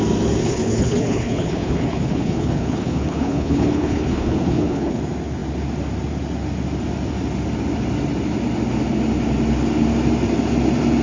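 Vehicle engines of a slow-moving convoy: a van's engine close by at first, the sound easing off around the middle, then a large truck's engine with a steady low drone growing louder as it approaches near the end.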